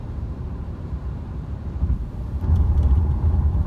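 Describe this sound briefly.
Steady road and engine noise inside a Ford Explorer's cabin at highway speed, a low rumble.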